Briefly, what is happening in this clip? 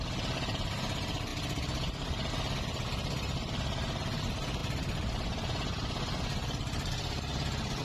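Outrigger fishing boat's engine running steadily at an even speed.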